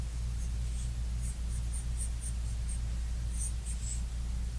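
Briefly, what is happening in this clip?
Pencil sketching on paper: a run of short, faint scratchy strokes, over a steady low hum.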